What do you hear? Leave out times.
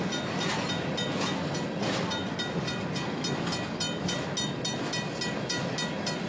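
Union Pacific grain train's covered hopper cars rolling past close by, wheels clattering and rumbling on the rails.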